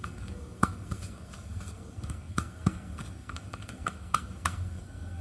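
Small plastic toy pieces handled and set down, giving faint, irregular light clicks and taps, about a dozen in all, over a steady low hum.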